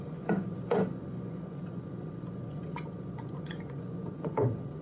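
A plastic measuring cup and a plastic gallon milk jug handled on a countertop: a few sharp knocks, the loudest about half a second in, then faint irregular ticking as milk is poured from the jug into the cup.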